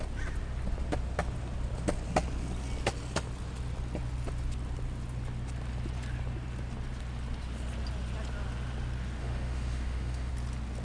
Pardall Rd, Goleta, CA, USA - Pardall Tunnel
Passing (walking) through Pardall tunnel and entering campus during the late afternoon on a Tuesday. First you can hear the sounds of bikes & people conversing throughout the tunnel. Once out of the tunnel, you can hear the sidewalk to the left of the bike paths, which consist of students walking or on skateboards. This is where the social life of IV transitions into the student life of UCSB.
Santa Barbara County, California, USA